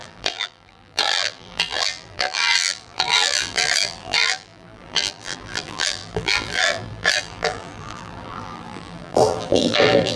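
Metal spatula scraping and clinking against a cooking pan while food is scooped out onto a plate: a run of quick, irregular scrapes, a short pause, then a denser scrape near the end.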